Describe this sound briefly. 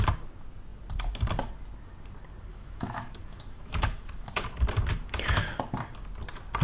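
Computer keyboard keys and mouse buttons clicking, in irregular clusters of a few clicks at a time.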